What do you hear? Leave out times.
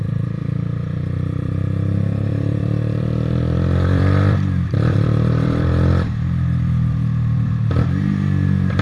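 Lexmoto Falcon 125 motorcycle's 125cc engine running through a Lextek XP8C aftermarket exhaust, heard from on the bike while riding. The engine note rises under acceleration, drops away at each gear change or throttle lift, and picks up again lower, several times over.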